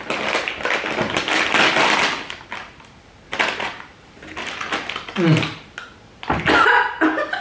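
Plastic snack bag of seaweed crinkling and rustling as it is pulled open. Short vocal sounds and laughter follow near the end.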